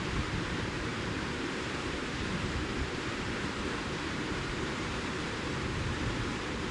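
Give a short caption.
Wind blowing across the microphone: a steady rushing hiss with an unsteady low rumble underneath.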